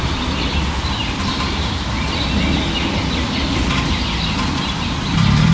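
Street ambience: a steady low rumble of traffic with birds chirping on and off. A vehicle comes up louder near the end.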